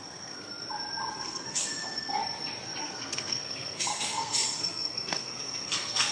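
Natural bush ambience: insects trill steadily on one high note, with short bird calls and a few brief scratchy bursts scattered through it.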